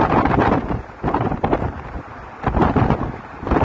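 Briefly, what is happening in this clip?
Wind buffeting a phone microphone held out of a moving car, in irregular gusts over the car's road noise.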